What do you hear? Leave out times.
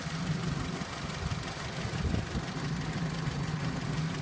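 Freshly rebuilt BMW E46 3 Series engine idling steadily, with no revving.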